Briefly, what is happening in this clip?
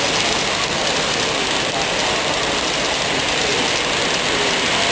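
OO gauge model train running along the layout track, its wheels and motor heard over a steady hiss of exhibition-hall noise.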